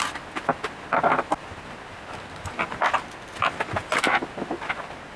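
Light clicks and rattles of small parts and tools being handled on a wooden workbench, in several short clusters, the loudest about two and a half seconds in.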